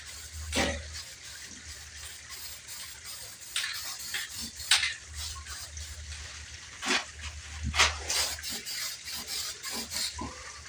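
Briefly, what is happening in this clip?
Aerosol spray-paint can spraying in short hissing bursts, repeated over and over as a coat of paint goes onto sheet metal.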